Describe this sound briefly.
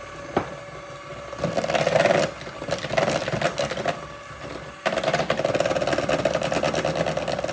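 Electric hand mixer running with its beaters in muffin batter, cutting out briefly and starting again several times while the flour mixture is gradually added.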